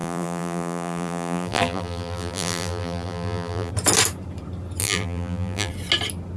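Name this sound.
plastic wrapper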